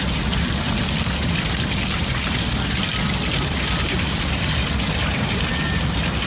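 Fountain water splashing into its stone basin, a steady patter, with a low rumble underneath.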